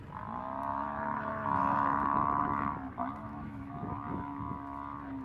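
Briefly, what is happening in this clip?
Cape buffalo bellowing in distress while being attacked by lions: two long, steady bawls.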